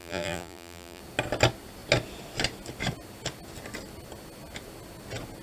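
A series of light, sharp clicks and ticks, about nine of them at uneven intervals over five seconds, over a faint steady background.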